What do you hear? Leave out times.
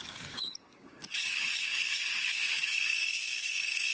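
Drill press spinning a sanding drum against a Damascus steel karambit blank.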